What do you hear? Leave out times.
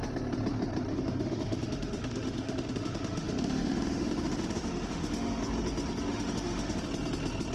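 Kawasaki KX125's single-cylinder two-stroke engine under a rider's throttle.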